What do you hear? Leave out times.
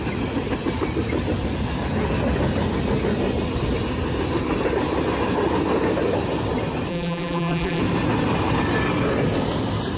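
A freight train passing close by.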